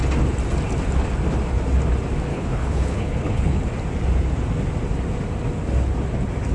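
Airport concourse ambience heard from a moving walkway: a steady low rumble with uneven swells under a light hiss.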